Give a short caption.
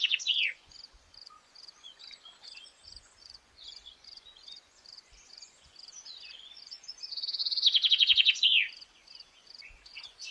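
Evening bird chorus over steadily chirping crickets.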